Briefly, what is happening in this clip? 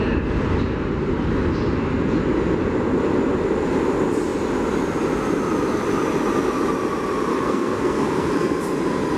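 New York City subway train rumbling through the station on steel rails, a steady loud rolling noise with a whine that slowly falls in pitch as the train slows.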